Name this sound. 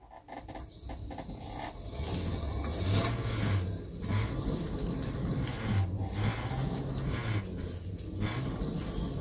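hub motor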